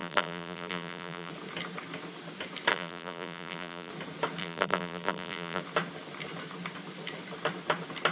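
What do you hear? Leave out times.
Spinning wheel being treadled.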